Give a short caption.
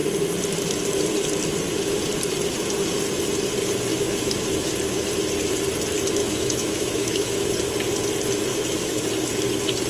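Water pouring steadily from the fill inlet of a Hotpoint HTW240ASKWS top-load washer into the stainless basket as the tub fills for the rinse.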